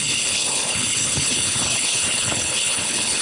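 Angle grinder with a dust-extraction hose running steadily on a granite countertop: a loud, even high-pitched whine over dense grinding noise.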